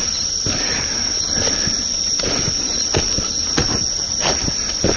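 Footsteps on the forest floor at night, with a few sharp steps in the second half, over a steady high-pitched chorus of night insects.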